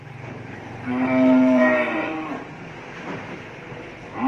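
Cattle mooing: two long calls, the first about a second in, the second starting near the end.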